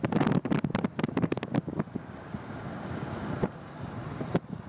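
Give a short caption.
Road and engine noise of a moving vehicle, heard from inside the vehicle.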